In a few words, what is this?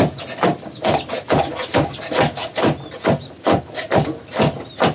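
wood scraping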